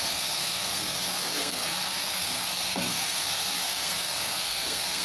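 Onion-tomato spice masala sizzling steadily in oil in a nonstick pan while a wooden spatula stirs it, being fried down with a splash of water just added. One light knock about three seconds in.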